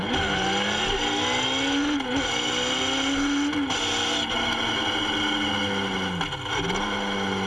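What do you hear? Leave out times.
Kawasaki Z750's inline-four engine running while riding, heard close up, its pitch climbing and falling as the bike accelerates and slows.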